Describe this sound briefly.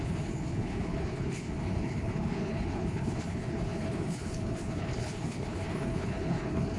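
HELIOT Socksteam-MIDI sock boarding machine running: a steady mechanical din with a constant whine, broken by scattered short hisses and clicks.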